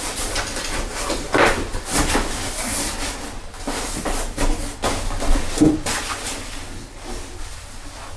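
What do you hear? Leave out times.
Fabric seat pad being pulled over and fitted onto a plastic high-chair seat: rustling and rubbing of the padded cover, with a few knocks of the plastic seat shell.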